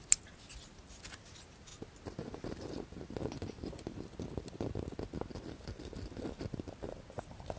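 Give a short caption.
Dry pinecones handled close to the microphone, their scales clicking and crackling.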